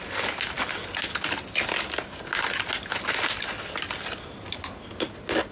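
Snack packet crinkling as it is handled, a faint run of irregular crackles.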